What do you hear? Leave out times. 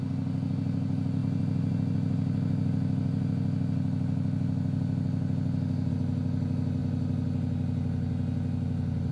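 2008 Range Rover Sport Supercharged's supercharged V8 starting from cold through its stock exhaust.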